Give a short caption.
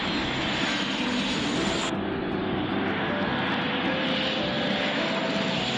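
Jet noise from Blue Angels F/A-18 Hornets passing low, growing louder and brighter.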